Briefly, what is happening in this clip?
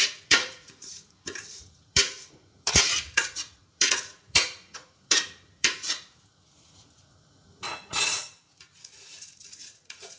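Metal couscoussier steamer basket clinking, knocking and scraping against a glazed clay dish as steamed vermicelli is tipped and scraped out of it. The clinks come irregularly, with one louder knock late on.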